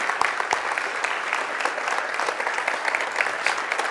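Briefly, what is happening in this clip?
A congregation applauding: many hands clapping steadily.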